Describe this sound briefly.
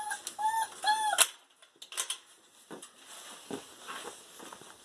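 Dog whimpering.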